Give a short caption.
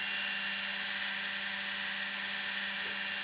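Electric RC helicopter spooled up, its motor and drive gears making a steady whine of several high tones as the rotor head spins.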